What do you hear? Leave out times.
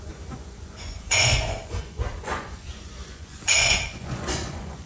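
A decorative tray and a glass vase being set down on a hard tabletop.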